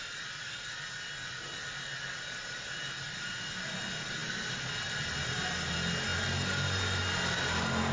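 Small toy RC helicopter's electric motors and rotors whirring in flight, a steady high whine that grows louder; a deeper rotor flutter joins about six seconds in and peaks near the end.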